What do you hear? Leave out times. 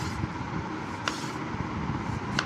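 Knife slicing ripe papaya on a wooden cutting board.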